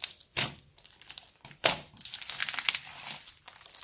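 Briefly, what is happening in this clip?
Crunchy green slime packed with small beads being kneaded, squeezed and pressed by hand.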